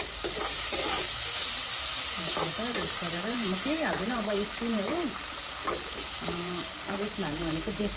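Sliced onions and tomatoes sizzling in hot oil in a metal kadai, stirred and scraped with a steel spoon that clicks against the pan. A wavering low tone comes in from about two and a half seconds in.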